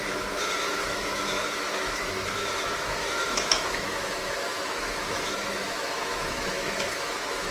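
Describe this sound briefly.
Electric hand mixer running steadily, its beaters working a thick mixture in a stainless steel bowl. A handful of sharp clinks, the beaters striking the steel bowl, stand out above the motor.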